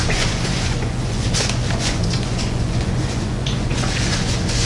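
Person chewing a bite of smoked baby back rib, with short wet mouth sounds and smacks scattered through, over a steady low hum.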